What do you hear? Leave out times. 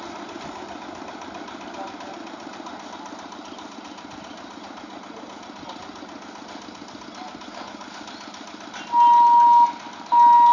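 An EMU electric local train runs with a steady rumble.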